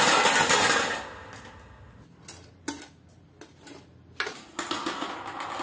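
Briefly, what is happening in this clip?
Marbles rolling and clattering down HABA plastic marble-run chutes, with many sharp clicks as they knock together and drop from one track piece to the next.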